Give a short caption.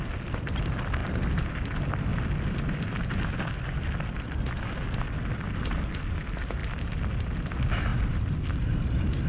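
Wind buffeting the microphone of a camera moving quickly downhill, over a steady low rumble from tyres on a rough track.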